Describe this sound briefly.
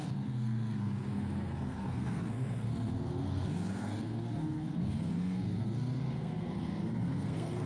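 Several compact race cars' engines running hard at once, each revving up and falling back as the cars accelerate and lift, so that their pitches rise and fall across one another throughout.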